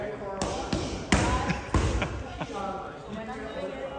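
Gloved strikes smacking into handheld focus mitts during kickboxing pad work: three loud sharp smacks about two-thirds of a second apart in the first two seconds, with a few lighter hits after them and voices talking over them.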